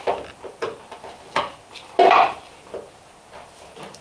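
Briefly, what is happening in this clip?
Old sound deadening being chipped and scraped off a car's steel floor pan in irregular knocks and scrapes.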